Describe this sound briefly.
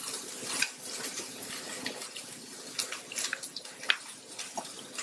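Lime juice being squeezed with a handheld metal lever citrus press into a bowl of sauce: juice trickling and dripping into the bowl, with scattered small clicks from the press. This runs over a steady hiss.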